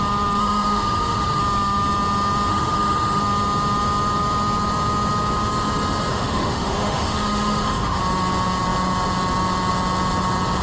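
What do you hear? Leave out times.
Honda CR125 two-stroke shifter kart engine at full throttle, heard onboard, held high in the revs with small sudden drops in pitch at upshifts.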